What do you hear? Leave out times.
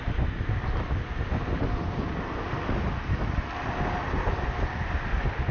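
Wind buffeting the microphone while riding a Sherman electric unicycle: a heavy, steady rumble of rushing air, with a faint thin whine underneath that fades in and out.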